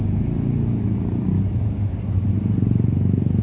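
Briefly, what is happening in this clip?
Road traffic crossing a railway level crossing.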